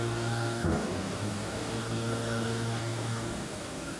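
Steady low electrical hum with a brief thump about a second in; the hum fades out shortly before the end.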